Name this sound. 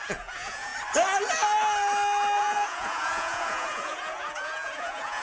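laughter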